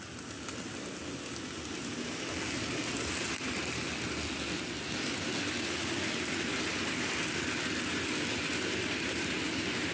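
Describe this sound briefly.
Kato N scale GS-4 Daylight locomotive and its passenger coaches rolling along model track close past the microphone: a steady rolling rumble of small wheels on the rails.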